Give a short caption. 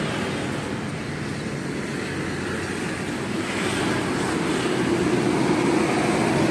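Steady road traffic noise from passing vehicles, with faint voices underneath.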